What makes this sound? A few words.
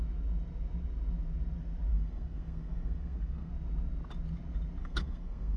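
power drill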